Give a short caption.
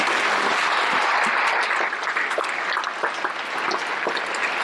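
A large audience applauding.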